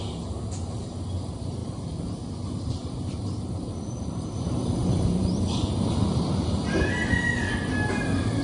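Rooster crowing once, about seven seconds in, over a steady low rumble that grows louder about halfway through.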